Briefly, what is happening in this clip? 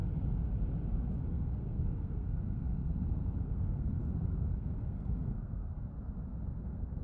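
Boeing E-3 Sentry AWACS jet's four turbofan engines at takeoff power as it rolls and lifts off.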